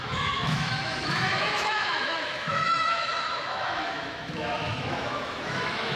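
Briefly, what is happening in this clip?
Indistinct chatter of several voices, echoing in a large sports hall, with balls bouncing on the hard floor now and then.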